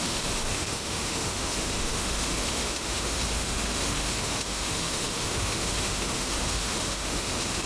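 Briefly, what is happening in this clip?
Heavy downpour: a steady hiss of rain falling on the wet road and puddles.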